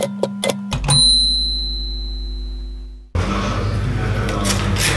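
Manual typewriter keys striking a few times, then the typewriter's bell dings once and rings out for about two seconds. Faint room noise follows.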